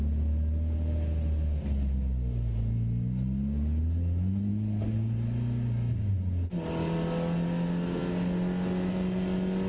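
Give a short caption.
SEAT León Supercopa race car's turbocharged four-cylinder engine, heard from inside the cabin. It starts at low revs, rising and falling as the car pulls away.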